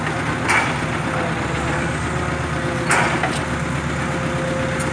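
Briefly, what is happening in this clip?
Hydraulic static pile driver's power unit running steadily with a constant hydraulic whine.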